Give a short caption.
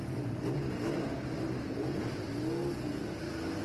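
Classic racing sidecar outfits' engines running in the holding area, idling steadily.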